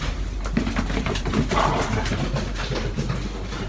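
Dogs moving about on a hard floor, with scattered light clicks and a short dog sound about two seconds in.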